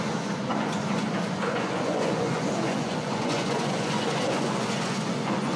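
Excavators' diesel engines running steadily, with a few faint clanks and knocks as the buckets work through rubble.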